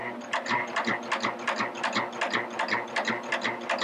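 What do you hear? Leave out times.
Serger stitching slowly in coverstitch mode.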